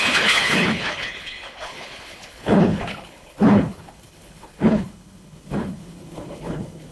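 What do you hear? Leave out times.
Steam locomotive starting a heavy freight train.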